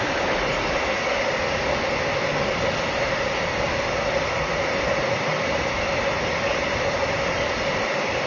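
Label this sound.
freight train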